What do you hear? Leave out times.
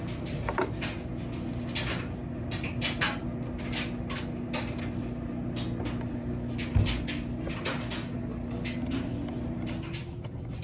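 Hex driver and small metal screws clicking and tapping as the shock tower screws of an RC buggy are worked loose.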